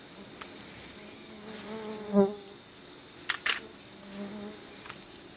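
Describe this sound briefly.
Rainforest insects keep up a steady high chorus.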